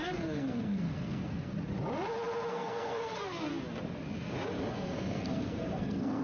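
A pack of sport motorcycles running in a dense group, with engines revved up and let fall several times; one rev climbs sharply about one and a half seconds in, holds high for about a second, then drops away.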